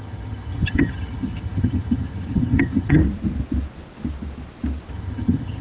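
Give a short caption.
Fishing rod and reel being handled in a plastic kayak: a run of knocks and rattles against the hull.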